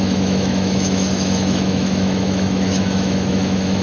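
Steady low hum with a faint hiss, the background noise of the recording.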